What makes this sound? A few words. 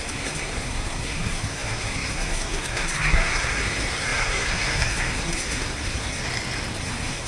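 skis on snow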